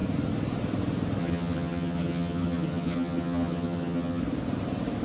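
Steady low rumble, like a distant engine or traffic, running evenly with no distinct events, with a few faint high ticks.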